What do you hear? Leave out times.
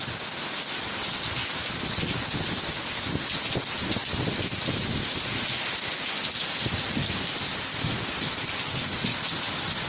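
Heavy downpour of rain falling on pavement, a steady rush of rain noise.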